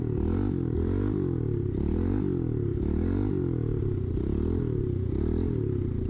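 Kawasaki KLX110 pit bike's small single-cylinder four-stroke engine revving up and down under the rider's throttle. Its pitch rises and falls over and over, about every two-thirds of a second.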